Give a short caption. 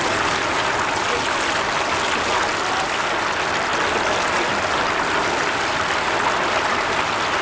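Spring rolls deep-frying in hot oil: a steady, loud sizzle.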